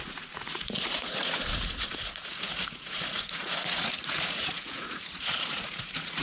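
Footsteps through forest-floor leaf litter and undergrowth: an irregular rustling and crinkling of leaves, with small cracks of twigs.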